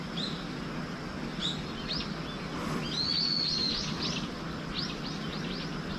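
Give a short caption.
Small birds chirping: scattered short high chirps throughout.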